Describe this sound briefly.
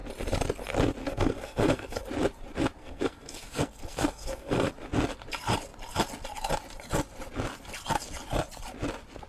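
Close-miked crunching and biting of ice, a rapid crackle of many small crunches that goes on without a break, with a metal spoon scraping through shaved ice in a glass bowl.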